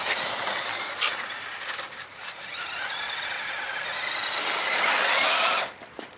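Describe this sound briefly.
Toy-grade RC buggy's small electric motor whining in several bursts as it is driven on asphalt, the pitch climbing as it speeds up and dropping as it slows, with tyre noise on the pavement.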